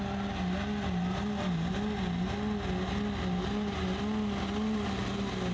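Turbocharged diesel pickup engine at full throttle pulling a weight-transfer sled, held at high revs, the pitch wavering up and down as the truck hooks and bounces down the track, then dropping at the very end.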